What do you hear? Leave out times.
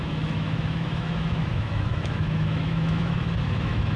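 2005 Blue Bird Vision school bus's diesel engine running under way, heard from the driver's seat with road noise and cab rattle.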